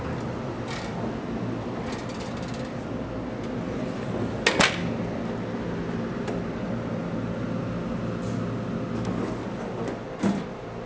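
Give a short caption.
Steady low hum and rumble inside a JR East 113-series electric train car, with a few sharp clicks and knocks.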